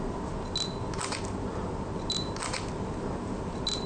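Fujifilm X-T3 camera taking repeated shots about every second and a half. Each shot is a short focus-confirmation beep followed by a quick double click of the shutter. Two full shots are heard, and a third beep comes near the end.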